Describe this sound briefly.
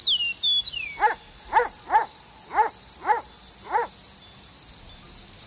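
Steady high trill of crickets in a meadow.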